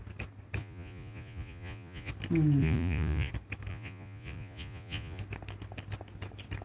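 A cat eating soft wet mousse food from a metal dish: quick, irregular wet clicks and smacks of licking and chewing. A short voice with falling pitch sounds about two seconds in, over a steady low hum.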